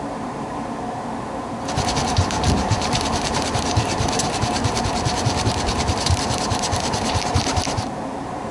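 Wooden pencil scratching rapidly across paper on a light table. A dense run of quick strokes starts about one and a half seconds in and stops abruptly near the end. Faint steady hiss comes before and after.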